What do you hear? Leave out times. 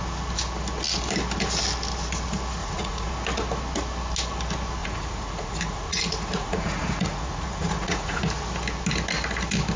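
Metal pry tool and tweezers clicking and scraping against a smartphone's frame and small parts as the charging-port board is pried off its adhesive.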